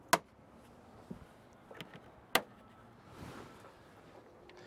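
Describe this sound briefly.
Cover panels being fitted back onto a Bobcat skid steer's HVAC housing under the cab.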